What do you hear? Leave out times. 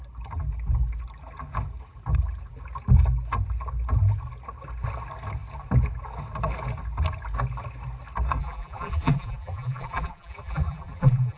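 A wooden Northeaster Dory being rowed.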